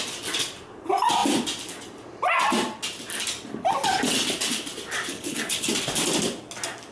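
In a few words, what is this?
dog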